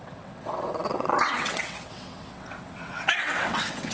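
French bulldog growling in two rough, pulsing bouts, the first starting under a second in and lasting about a second, the second near the end.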